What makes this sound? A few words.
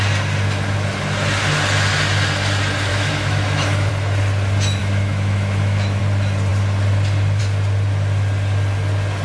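concrete paver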